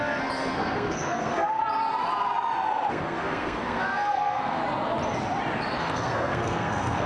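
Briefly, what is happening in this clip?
Basketball game on a hardwood gym floor: the ball bouncing and short high-pitched sneaker squeaks, over steady crowd chatter and shouts that echo in the large gym.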